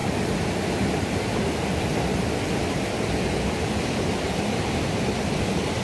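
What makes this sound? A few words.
river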